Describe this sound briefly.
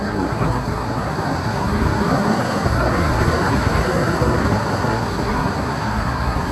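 RC airplane's motor and propeller in flight, heard from the onboard camera with a steady rush of wind over the airframe.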